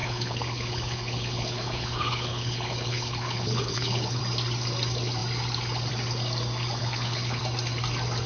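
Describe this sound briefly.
Water trickling steadily over a low, steady hum.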